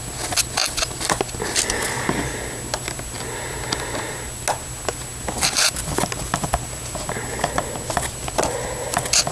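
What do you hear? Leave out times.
Small screwdriver working the tiny screws out of a MacBook's RAM cover plate: faint scattered clicks and scratches of tool on screw and metal, with a few louder scraping bursts.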